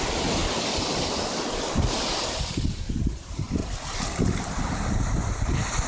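Shallow surf washing up over the sand, with wind buffeting the microphone in gusts.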